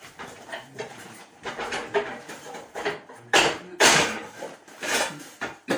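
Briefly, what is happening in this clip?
A hand tool scraping and clinking against a bucket in irregular knocks and scrapes.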